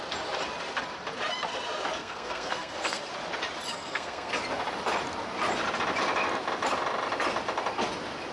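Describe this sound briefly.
Narrow-gauge steam train rolling slowly past: steel wheels clicking and clanking over the rail joints as the locomotive and carriages go by, with some hissing of steam from the locomotive.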